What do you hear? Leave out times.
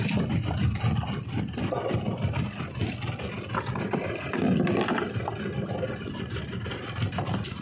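A small fishing boat's engine running low and steady, under scrapes, rattles and clicks of fishing tackle being handled.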